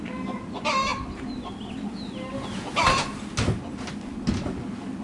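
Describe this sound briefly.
Chickens clucking.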